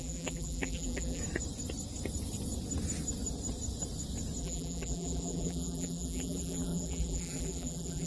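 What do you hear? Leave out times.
Insects singing: a steady, high-pitched trill with a fast, even pulse, over a low rumble and a few faint ticks.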